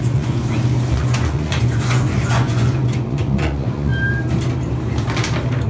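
Steady low hum inside a ThyssenKrupp traction elevator car as it sets off upward, with scattered light clicks and knocks.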